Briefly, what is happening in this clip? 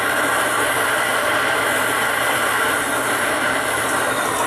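Plumber's torch flame hissing steadily while it heats a copper pipe joint for soldering. The tone of the rush slowly rises and falls several times.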